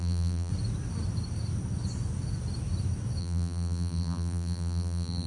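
Insects chirping in an even, high-pitched pulsing rhythm over a steady low outdoor rumble.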